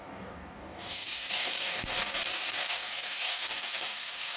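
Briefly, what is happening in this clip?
Cooked basmati rice dropped into hot ghee and cumin seeds in a stainless steel kadai.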